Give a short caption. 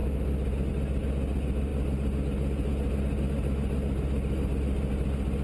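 Boeing-Stearman PT-17 biplane's radial engine running at low power while taxiing, heard from the open cockpit.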